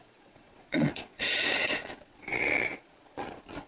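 A few faint, short handling noises and breaths while a lip gloss tube is picked up and its cap twisted open.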